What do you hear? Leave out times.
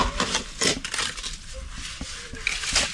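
A steel shovel scraping and clinking against the pan of a metal wheelbarrow as wet mortar is mixed and scooped, in quick irregular strokes.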